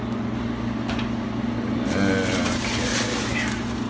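Steady low hum in the room, joined about halfway through by rustling as parts and a plastic bag are handled, with a brief murmur of voice.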